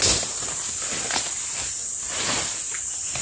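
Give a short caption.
Steady high-pitched drone of rainforest insects.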